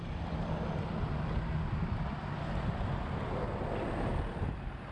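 Wind buffeting the microphone of a camera on a road bike riding at about 16 km/h, mixed with the steady noise of motor traffic on the road; a low engine hum fades out about two seconds in.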